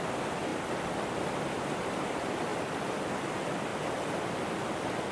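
Mountain river rushing over boulders in whitewater, a loud steady rush of water with no breaks.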